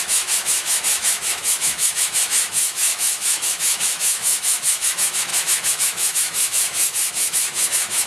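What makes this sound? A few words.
sanding block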